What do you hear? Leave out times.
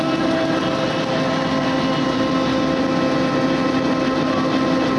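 Stack-type flexographic printing press running steadily: a continuous mechanical hum with several held tones over an even whirring noise.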